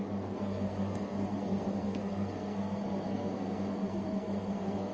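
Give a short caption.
Steady mechanical hum of a room appliance.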